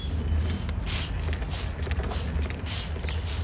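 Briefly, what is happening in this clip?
Hand trigger spray bottle misting plants.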